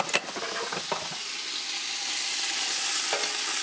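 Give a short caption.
Ground beef frying in hot oil in a large pot, sizzling steadily.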